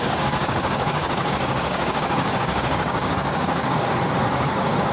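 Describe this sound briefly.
Insects chirping steadily.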